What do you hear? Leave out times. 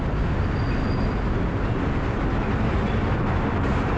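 Loud, steady rushing of wind over an action camera's microphone on a moving motorcycle, with the motorcycle's engine and surrounding road traffic underneath.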